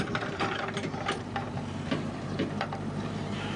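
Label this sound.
excavator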